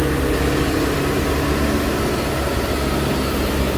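An engine running steadily, a low hum that does not change.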